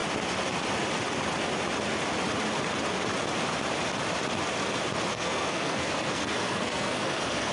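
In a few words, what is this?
floodwater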